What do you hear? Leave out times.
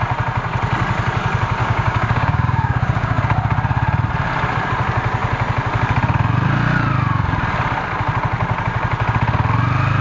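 Motorcycle engine running at low speed, heard close up, with a steady rapid pulse.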